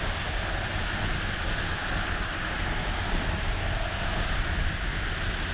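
Car driving on wet asphalt: a steady hiss of tyres on the wet road over a low rumble of road and engine noise.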